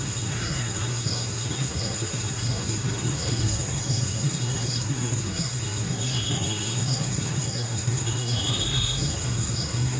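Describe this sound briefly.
Crickets chirping at night.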